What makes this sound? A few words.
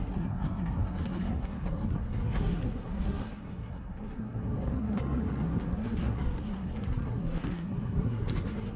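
bus engine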